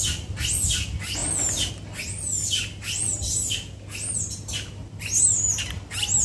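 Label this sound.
animal call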